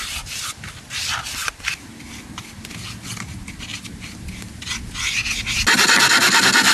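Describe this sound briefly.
Repeated hand rubbing and scraping strokes on a wooden board.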